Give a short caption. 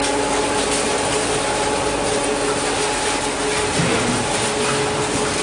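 Twin-shaft metal shredder tearing through scrap steel roofing and profile iron: a continuous loud crunching and clattering of sheet metal over a steady machine hum.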